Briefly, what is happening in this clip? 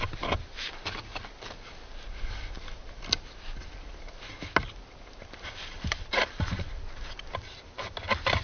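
Hands working a green stick and a thin cord wound round it: irregular scraping and rustling with short wooden clicks and knocks.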